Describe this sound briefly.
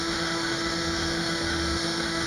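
John Deere 9500 combine running steadily while its unloading auger pours shelled corn into a grain cart: a constant machine drone with a steady hum tone.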